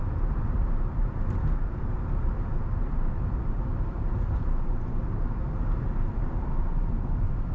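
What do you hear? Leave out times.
Steady road noise of a car cruising at about 40 mph, heard from inside the cabin: a low, even hum of tyres and engine that does not change.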